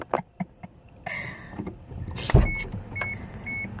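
A brief rushing whir, then a car door thumps open about two and a half seconds in, and the car's door-open warning chime starts beeping steadily, about twice a second.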